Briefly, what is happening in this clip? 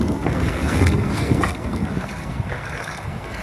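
Wading through shallow flood water: footsteps sloshing and splashing, with wind rumbling on the microphone.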